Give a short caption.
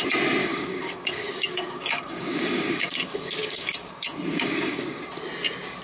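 Ratchet spanner clicking in short runs on its back-strokes as a bolt on a marine diesel's heat exchanger is tightened, with fainter handling noise between the runs.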